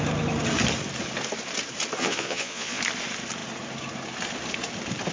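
Vehicle engine running with a low steady hum as it creeps along, fading after about four seconds, with scattered crackles and clicks.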